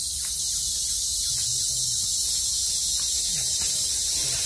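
Steady, high-pitched drone of forest insects, unbroken throughout.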